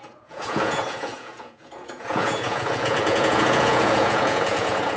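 Poulan Pro push mower's small engine pull-started on starting fluid: a short burst about half a second in, then it fires and runs for about three seconds before dying out. It sounds like it's trying but won't keep running on its homemade fuel-vapor feed.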